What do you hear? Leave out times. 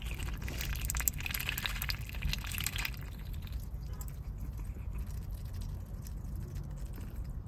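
Small white domestic duck dabbling in a paper cup of ice water.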